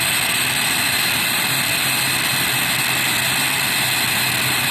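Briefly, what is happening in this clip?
ATR 72-600's Pratt & Whitney PW127 turboprop engines and propellers running on the ground during an automatic takeoff power control system (ATPCS) test.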